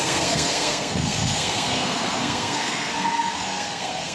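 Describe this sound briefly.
A road vehicle passing and fading away.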